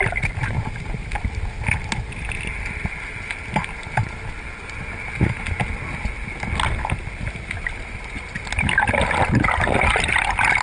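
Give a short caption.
Underwater sound through a camera housing.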